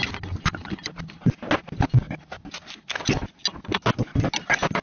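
Metal wrench clicking and clinking on a 17 mm driveshaft nut as it is worked loose a little at a time: a run of irregular sharp ticks, several a second.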